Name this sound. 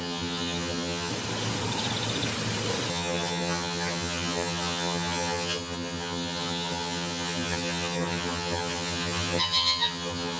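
bird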